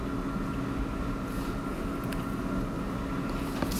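A steady low hum of background noise with faint constant tones, unchanging throughout.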